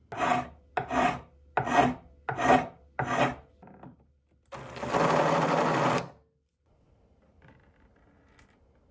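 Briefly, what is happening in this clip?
A cordless drill whines briefly, rising in pitch.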